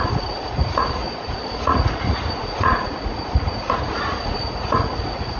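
Broad-bladed kitchen knife slicing garlic cloves on a wooden cutting board, a sharp knock of the blade on the board about once a second, six strokes in all.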